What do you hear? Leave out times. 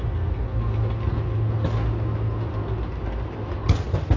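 New Year fireworks going off across a city: a continuous low rumble of many distant bursts.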